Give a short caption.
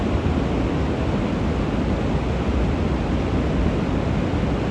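Steady rushing of river water pouring over a weir, an even unbroken noise with no change in level.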